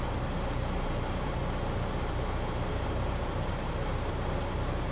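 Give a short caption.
MAN NG 313 articulated city bus heard from inside while driving: its diesel engine and running gear keep up a steady low drone with road noise, and a few faint clicks and rattles come through.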